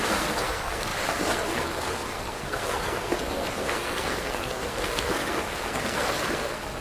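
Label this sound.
water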